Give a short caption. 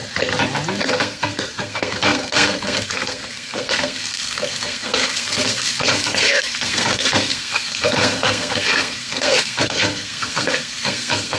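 Chopped onion and garlic frying in oil in a wok, sizzling while a metal spatula stirs and scrapes against the pan with frequent clicks.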